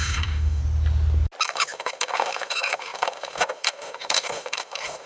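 A steady low hum that cuts off abruptly about a second in, followed by scattered light clicks and small squeaks.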